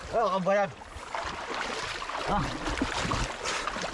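Shallow stream water running and swirling around wading legs, with a loud short two-part call from a man's voice about half a second in and a briefer vocal sound a little past midway.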